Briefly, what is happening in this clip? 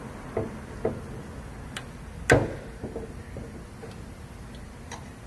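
Scattered clicks and knocks of tools and small engine parts being handled.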